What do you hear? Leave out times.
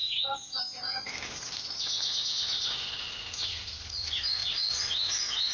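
Small birds chirping repeatedly.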